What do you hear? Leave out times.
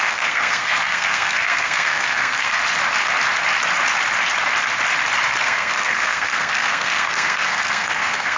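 Large indoor audience applauding steadily for a gold medal presentation.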